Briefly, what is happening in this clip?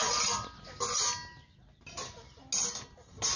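Scraping and clattering as flatbread is worked and turned on a metal griddle (saj) over a wood fire, with chickens clucking at times.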